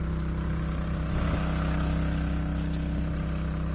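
Small engine-driven water pump running steadily, with an even low hum throughout.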